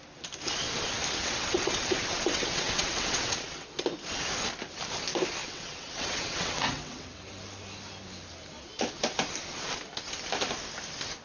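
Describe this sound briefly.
Lego Technic two-wheeled toy spinning on a wooden floor, its rubber tyres scrubbing against the boards with scattered clicks and knocks. The noise drops for a long middle stretch to a low steady hum.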